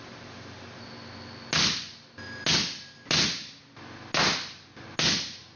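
Five suppressed rifle shots from a 6.5 PRC rifle, each a sharp report with a short decaying tail, spaced well under a second apart.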